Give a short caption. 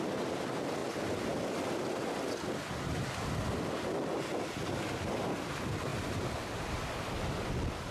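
Choppy sea surf washing and breaking, with wind buffeting the microphone in a low rumble.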